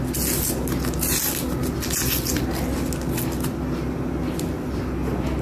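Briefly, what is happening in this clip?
Foil-and-paper wrapper of a roll of chocolate candies being torn and peeled open.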